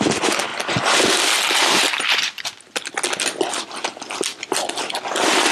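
Paper stuffing crinkling and rustling as it is handled and pulled out of a stiff handbag. There is a dense rustle for the first two seconds, then scattered sharp crackles, then more rustling near the end.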